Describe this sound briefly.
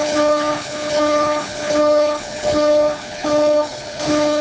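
CNC wood-carving router running.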